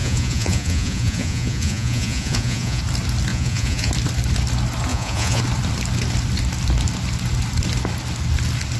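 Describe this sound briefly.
Falling snow landing on a stone boulder and the snowy leaf litter around it: a faint, continuous crackle of tiny ticks, with a few sharper clicks now and then, over a low steady rumble.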